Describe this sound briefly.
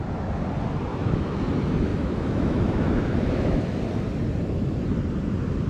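Ocean surf breaking and washing up the beach, with wind buffeting the microphone. A steady rush of noise, no distinct events.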